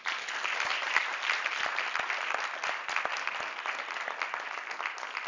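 An audience applauding. The clapping swells quickly at the start and thins slightly toward the end.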